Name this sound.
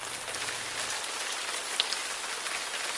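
rain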